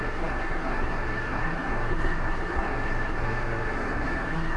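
Steady hiss, like a fan or air blower running, with a thin steady high whistle through it.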